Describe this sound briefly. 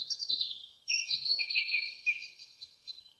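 Birdsong.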